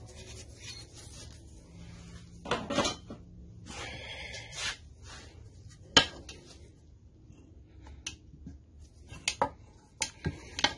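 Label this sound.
metal tools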